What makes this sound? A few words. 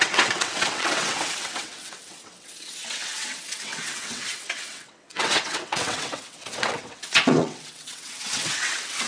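running water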